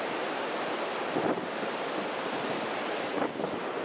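Steady wash of ocean surf on a beach, with wind on the microphone. Two faint brief sounds come through, about one and a half seconds in and again near the end.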